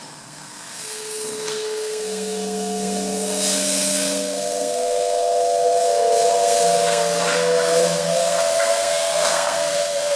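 Several steady pure tones held and layered, coming in one after another and ringing together, the highest wavering slightly in pitch near the end. Under them, charcoal scratching and rubbing on paper as marks are drawn.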